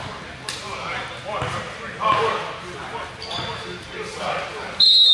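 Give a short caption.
Indoor basketball court sounds.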